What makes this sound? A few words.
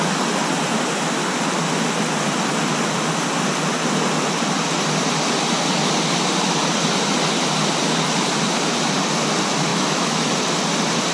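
stream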